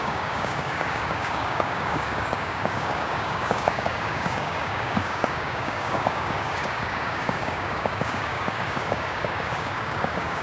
Contención Island Day 4 inner southwest - Walking to the sounds of Contención Island Day 4 Friday January 8th
The Drive Moor Crescent Duke’s Moor Westfield Oaklands Oaklands Avenue Woodlands The Drive
Snow falling
The moor frozen
churned to sculpted mud at the gate
humans as cattle
Walking through snow
step across wet channels
that head down to the burn
stand inside an ivy tree
surrounded by dripping